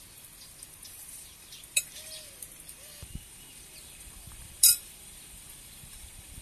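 Metal spoons clinking and scraping against china plates as people eat, with two sharp clinks, the louder one about four and a half seconds in.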